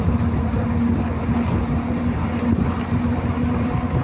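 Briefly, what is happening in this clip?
Road and wind noise from a vehicle driving along a highway.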